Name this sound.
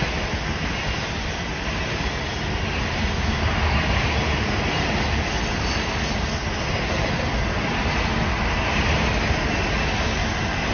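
freight train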